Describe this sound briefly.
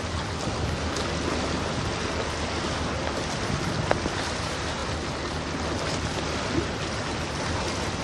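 Waterside ambience: wind on the microphone and washing water, over a steady low engine hum from boat traffic. A few sharp clicks or knocks are scattered through it.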